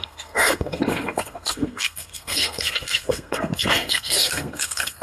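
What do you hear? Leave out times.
Close-miked eating of chicken feet and rice: a steady run of wet chewing, lip smacking and slurping.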